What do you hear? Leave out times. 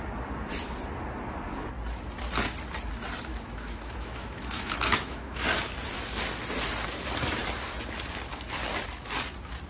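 Newspaper and plastic bags crinkling and rustling as they are handled, with many sharp taps and scrapes, over a steady low rumble.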